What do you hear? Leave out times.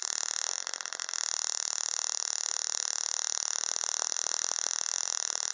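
Small tabletop spark-gap Tesla coil running, its inch-long arc from the top-load sphere to a nearby wire making a steady, harsh hiss.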